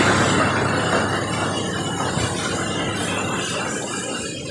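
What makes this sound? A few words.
pressure washer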